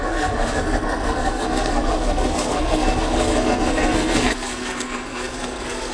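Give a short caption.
Electric drive motor and gearbox of a 1/12-scale MN128 RC Jeep Rubicon whining steadily as the truck crawls over gravel and leaf litter, with light crackles from the tyres.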